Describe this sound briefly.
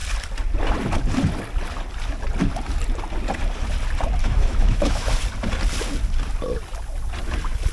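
Wind buffeting the microphone over open water, with water sloshing and scattered splashes and knocks.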